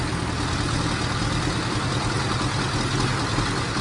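Volkswagen Brasília's air-cooled flat-four engine idling steadily.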